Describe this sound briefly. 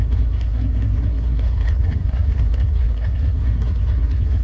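GMC 401 cubic-inch big-block V6 in a 1960s dump truck, running steadily at an even speed, freshly revived after sitting for 15 years.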